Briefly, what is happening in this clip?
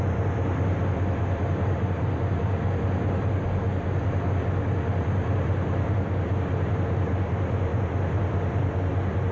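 Tugboat's Nohab Polar diesel engine running steadily under way, a constant low drone.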